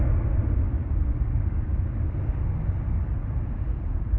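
Distant jet engine noise from a Boeing 737-800's CFM56-7B turbofans as the airliner climbs away after take-off, a steady low rush that eases off slightly.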